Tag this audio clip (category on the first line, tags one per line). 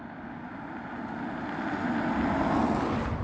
Sound effects > Vehicles
asphalt-road
car
moderate-speed
passing-by
studded-tires
wet-road